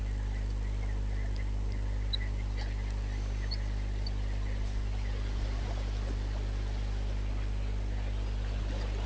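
Steady low rumble of sea surf and wind at a rocky shoreline, with a few faint high ticks.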